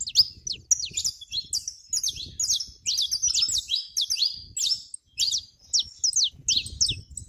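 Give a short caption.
A flock of saffron finches chirping continuously, a rapid overlapping stream of short, high-pitched chirps and twittering notes.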